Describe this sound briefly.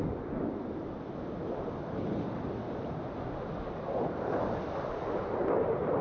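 Blue Angels F/A-18 Super Hornet jets flying past overhead, their turbofan engines making a loud continuous jet roar.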